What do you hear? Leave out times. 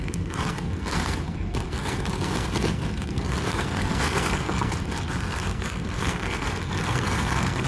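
Thin plastic bag crinkling and rustling as hands handle and crumple it.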